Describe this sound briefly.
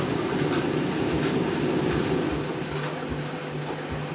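Candy Grand'O Vita washing machine drum tumbling laundry through rinse water, a steady sloshing and churning with many small splashes and clicks.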